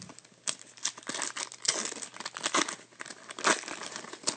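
Plastic wrapper of a trading-card pack crinkling and tearing as it is opened by hand: a dense run of crackles, loudest about one and a half and three and a half seconds in.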